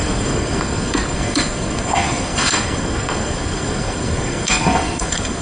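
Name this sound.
hand tools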